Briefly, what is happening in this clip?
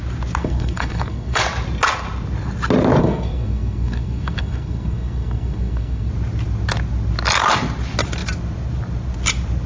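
Claw hammer striking the sheet metal of a dismantled tin can on a wooden board: irregular single sharp knocks, sometimes two or three close together.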